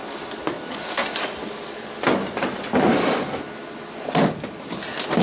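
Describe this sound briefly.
Scattered knocks, clicks and rustles of equipment being handled and moved about.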